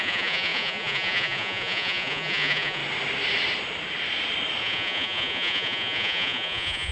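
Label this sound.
animal chorus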